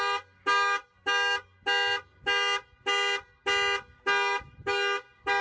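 Factory alarm of a 2015 Mercedes-Benz CLA 250 sounding the car's horn in about ten even honks, a little under two a second. The alarm was tripped by a newly added shock sensor when the tires were kicked.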